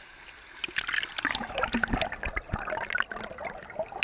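Shallow creek water rushing over rocks. About half a second in, the sound turns to dense crackling, bubbling and gurgling as it is heard from under the water's surface.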